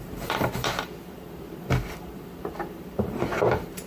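A few short knocks and rubs of objects handled on a wooden tabletop and a slatted placemat, as a marker is set down and scissors are picked up.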